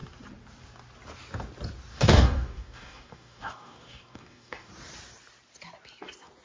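A heavy door thudding shut once, about two seconds in, with a short low boom after it.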